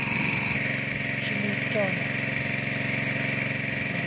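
A small engine running steadily at idle, a constant low hum with a steady high hiss above it.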